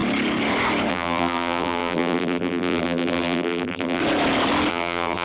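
ATV engine running hard and revving under load as the four-wheeler drives through muddy water and climbs out, its pitch rising and falling with the throttle.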